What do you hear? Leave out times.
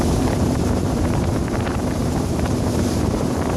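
Wind buffeting the microphone over a motorboat running at speed across the water, its engine a steady low hum under the rush of wind and water.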